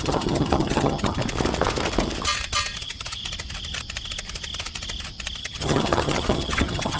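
Crickets chirring steadily in the background under two stretches of dense gritty crunching and scraping, a rock dragged over sand and gravel. The first stretch stops about two seconds in, after a short rattle; the second starts about five and a half seconds in.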